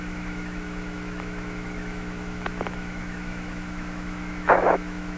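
Open Apollo air-to-ground radio channel between transmissions: a steady electrical hum and hiss, with two faint clicks about two and a half seconds in and a short burst of static near the end.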